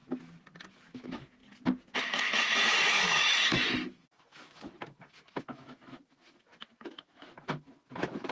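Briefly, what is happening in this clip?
Workshop handling noises: scattered knocks, taps and rustling as tools and boards are moved about on a worktable.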